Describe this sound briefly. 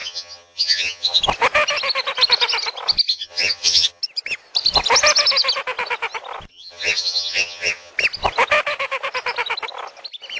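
A flock of whistling ducks (lesser and wandering whistling ducks) calling: dense, overlapping high whistles in repeated bouts, with brief breaks between them.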